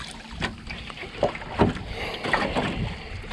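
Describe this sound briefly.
Wind rumbling on the microphone out on the water, with scattered knocks, clatter and water noise as from a small fishing boat.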